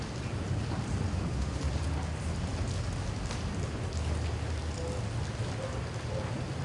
Soundscapes > Nature
Rainy night in southern CDMX. 07/16/25 Recorded with Sound Devices 633 and Audiotechnica AT875R (AB Stereo Bar).